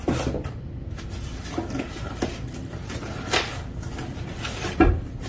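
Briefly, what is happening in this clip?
Unpacking a boxed grill.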